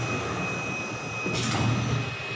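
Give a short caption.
A 20x30 jet screen printing machine running, its blower making a steady rushing noise with a thin high whine.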